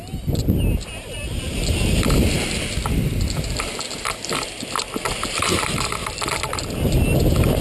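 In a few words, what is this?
wind noise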